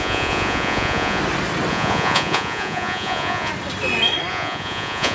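Steady road-traffic rumble with voices talking in the background and a few light clicks.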